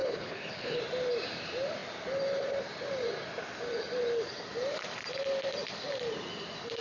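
A dove or pigeon cooing: a steady run of short, low coos, some level, some bending up or down in pitch. About halfway through, and again a little later, a quick cluster of sharp clicks or chirps cuts in.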